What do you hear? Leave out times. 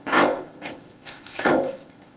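Plastic spring clamps and a glue bottle clattering and knocking as they are handled and set down on a plywood worktable: about eight sharp knocks.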